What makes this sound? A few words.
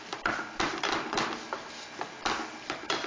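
frying pan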